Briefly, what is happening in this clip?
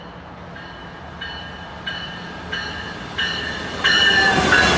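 Amtrak passenger train pulling into the station: a rapidly repeating high ringing as it approaches.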